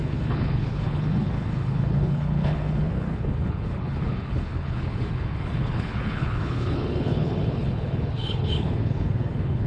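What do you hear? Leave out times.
Motor scooter running at riding speed amid traffic, a steady engine hum with road noise.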